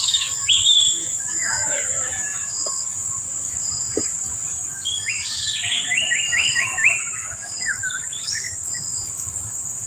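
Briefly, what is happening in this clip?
Rural outdoor ambience: a steady high-pitched insect drone with a softer pulsing insect call beneath it. Birds call over it.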